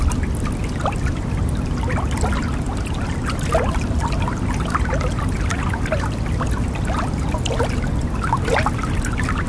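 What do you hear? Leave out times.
Shallow water trickling and lapping over stones at the shore: a steady gentle wash dotted with many small plinks and gurgles, over a low rumble.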